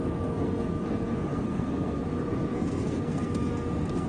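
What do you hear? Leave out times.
Cabin noise inside an Airbus A320 on approach: a steady rush of engine and airflow noise with two constant whining tones, one low and one higher, over the top.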